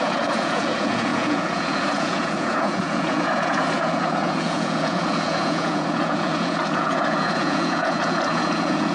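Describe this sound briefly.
Diesel engines of a Shantui crawler bulldozer and a dump truck running steadily, with scattered knocks and clatter of rock being pushed and tipped.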